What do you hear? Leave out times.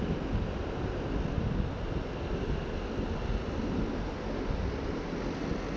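Street traffic and wind on the microphone: a steady low rumble of passing vehicles mixed with wind noise.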